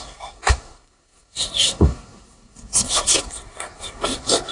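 A large cleaver slicing and scraping through raw chicken on a wooden chopping block: quiet cutting and rubbing with a few light taps of the blade on the wood.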